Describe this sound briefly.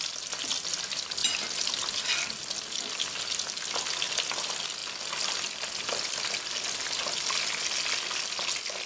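Hot oil sizzling steadily around two whole fish deep-frying in a wok, a dense crackle with many small spattering pops.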